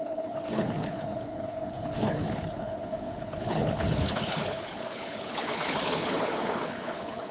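Vehicle ploughing through deep snow, heard from inside the cab: a steady running hum with a rushing, scraping noise of snow against the body, surging heavier about a half, two and three and a half seconds in.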